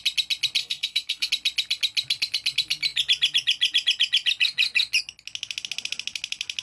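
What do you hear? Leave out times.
Masked lovebird singing a long, unbroken ngekek: a rapid, high chattering of chirps without pause.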